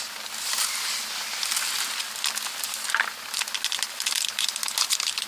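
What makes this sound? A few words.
crinkling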